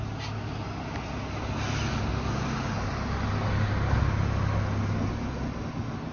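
A road vehicle passing, heard as a low rumble that swells about one and a half seconds in and eases off near the end.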